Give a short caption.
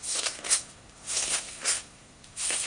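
Bible pages being leafed through.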